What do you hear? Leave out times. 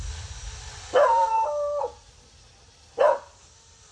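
Pet dog barking.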